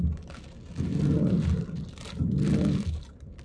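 Car windshield wipers sweeping a rain-wet windshield, heard from inside the cabin: a rubbing, slightly juddering sweep about every second and a half.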